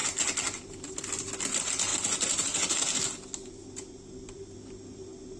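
A paper powder sachet crackling with fast, crisp ticks as it is shaken and tapped to empty the powder into a steel mixing bowl; it stops suddenly about three seconds in, leaving a few single clicks. A low steady hum runs underneath.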